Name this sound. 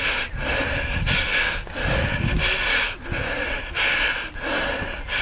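breathing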